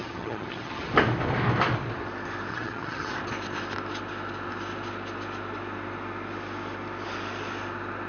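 Steady low hum and hiss of a running aquarium, with a sudden loud knock about half a second in followed by about a second of low rumbling, then faint scattered clicks.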